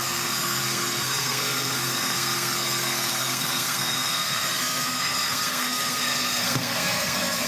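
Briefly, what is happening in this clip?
Cordless drill running steadily under load as a step drill bit bores into a golf cart's plastic dash panel.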